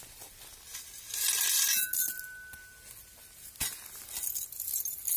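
Gold-coloured chains and jewellery tipped off a shovel onto the ground, a clinking jumble about one and a half seconds in, with one piece left ringing on a clear tone for over a second. Scattered light clinks follow as the pieces are handled.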